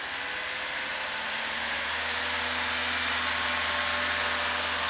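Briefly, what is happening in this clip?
Opel Omega's freshly rebuilt fuel-injected engine running.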